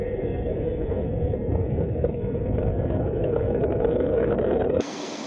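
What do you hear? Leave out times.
Bestway Lay-Z-Spa Miami inflatable hot tub with its bubble jets on: the air blower's steady hum and the water churning and bubbling.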